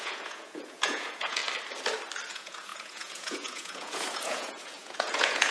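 Scrubbing an old stain on a fabric rug by hand: irregular rubbing strokes, some in quick runs of two or three, with short pauses between.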